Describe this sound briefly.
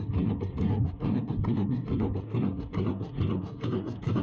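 Old single-cylinder horizontal stationary diesel engine with large flywheels running at a steady speed, its exhaust beating in an even, quick rhythm.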